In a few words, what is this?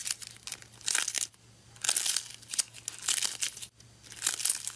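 slime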